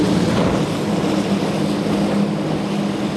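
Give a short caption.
High-performance offshore powerboat engines running at high speed, a loud, steady, deep drone whose pitch slides a few times as boats go by.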